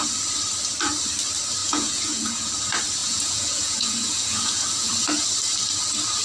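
Dough balls deep-frying in hot oil, a faint steady sizzle, while a metal spoon is swished through the oil. It clinks sharply against the pan about six times, at irregular intervals.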